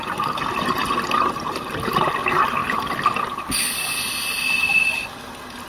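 Scuba diver breathing through a regulator underwater: the bubbles of an exhale gurgle for about three and a half seconds, then a steady hissing inhale lasts about a second and a half before it quietens.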